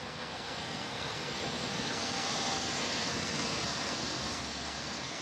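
Diesel locomotive passing close by with its engine running, followed by the rolling rumble of loaded double-stack container wagons; loudest one and a half to three and a half seconds in as the locomotive goes by.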